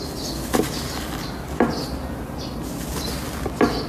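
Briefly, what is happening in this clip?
Hands squeezing and kneading slime, giving sticky clicks and pops that start out scattered and become a steady run of crackles as a foamy slime is worked.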